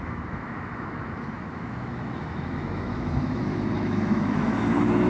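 Car engine pulling away through an intersection over a steady hum of street traffic, its engine note growing louder and rising slightly in pitch over the last few seconds.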